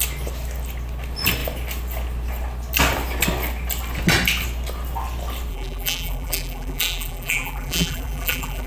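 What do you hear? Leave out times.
A person eating rice by hand: chewing, with scattered sharp mouth clicks and smacks.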